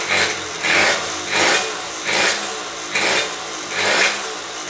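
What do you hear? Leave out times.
Piaggio Zip SP scooter's tuned two-stroke engine with an expansion-chamber exhaust, revved on the stand.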